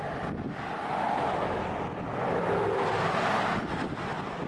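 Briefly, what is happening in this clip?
Strong wind buffeting the microphone in repeated gusts that swell and fade.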